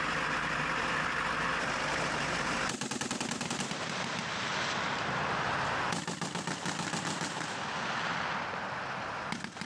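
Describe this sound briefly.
A heavy military vehicle's engine runs steadily.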